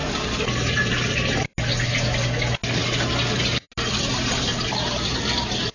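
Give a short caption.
Aquarium water running and splashing steadily.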